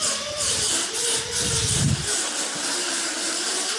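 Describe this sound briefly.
Small rotary grinder or sander running against a plastic headlight tab, its whine dipping and wavering as it is pressed on.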